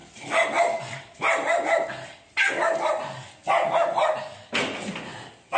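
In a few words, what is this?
dog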